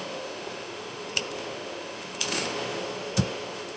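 Three faint, separate computer keyboard key presses against near silence, the loudest about three seconds in.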